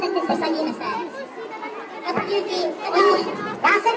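A group of children chattering and calling out, with speech over them.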